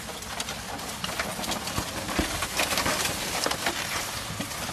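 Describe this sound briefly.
Balloons rustling and bumping as they are handled and pushed into a car, with many small crinkling clicks over a low steady hum.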